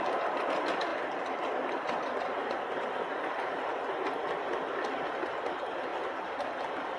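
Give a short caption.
O-scale model passenger cars rolling past on 2-rail track: a steady rumble of metal wheels on rail with scattered light clicks over the rail joints.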